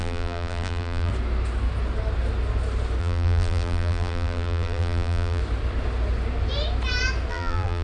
mercado de ceuta, binaural recording listen with headphones!
mercado de ceuta, market in ceuta, centro, cente, binaural recording, comercio, carniceria, cafe, patio, paseo
Ceuta, Spain, 15 July, 15:33